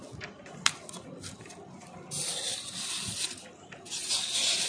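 Gloved fingers working on a polystyrene foam board: a sharp click about half a second in, then two hissing, rustling scrapes of about a second each.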